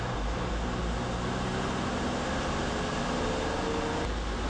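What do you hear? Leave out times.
MSRTC bus diesel engine heard from inside the cab, with road noise.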